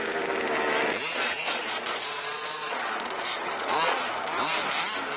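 Radio-controlled cars' motors revving, rising and falling in pitch several times.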